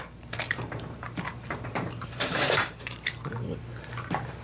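Eggs being cracked one after another on the rim of a glass measuring cup: a run of sharp taps and shell cracks, with one louder, longer crack about halfway through.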